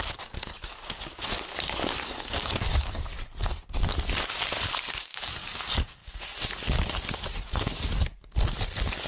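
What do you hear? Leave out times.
Packaging of a MacBook Air box being torn open and crinkled by hand: scratchy tearing and rustling in several stretches, broken by sudden short silences.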